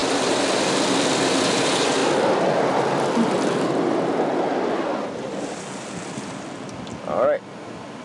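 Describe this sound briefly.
Touchless automatic car wash spraying the car, heard from inside the cabin.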